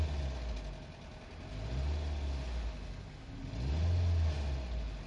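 Nissan Sentra engine, heard from inside the cabin, revved up and let fall back in swells about every two seconds while running rough with a misfire. The mechanic takes the noise for the timing chain, which he blames for the crankshaft and camshaft sensors losing sync and setting code P0300. Heavy rain on the car is heard throughout.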